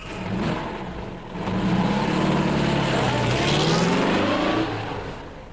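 A car door shuts with a thump, then a Volkswagen Beetle's engine revs up, rising and falling in pitch as the car is driven off, and fades away near the end.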